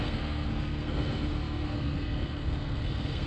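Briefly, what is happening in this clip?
CFMoto ATV engine running steadily as the quad drives across rough grass, its pitch holding nearly even throughout.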